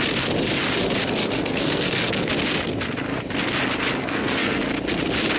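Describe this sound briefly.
Dirt bike engine running at varying throttle while riding over sand and rocks, half buried under heavy wind buffeting on the camera microphone.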